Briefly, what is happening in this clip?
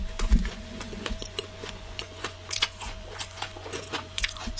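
Close-up crunching and chewing of shaved ice coated in matcha powder: many sharp, irregular crunches, with heavier bites in two stretches, over a steady faint hum.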